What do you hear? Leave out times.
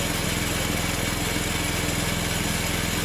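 John Deere 214 garden tractor's single-cylinder engine running steadily.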